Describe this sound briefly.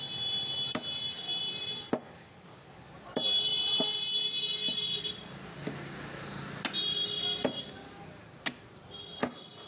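A meat cleaver chops through a goat's head into a wooden log chopping block, giving about a dozen sharp, irregular chops.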